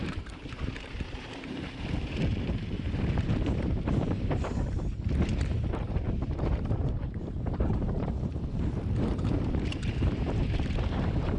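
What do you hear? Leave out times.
Wind buffeting the microphone of a camera on a mountain bike riding fast downhill, with the rumble of knobby tyres on a dirt trail and scattered clicks and knocks from the bike rattling over rough ground.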